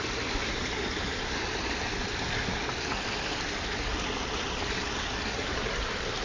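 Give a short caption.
Steady rush of running water.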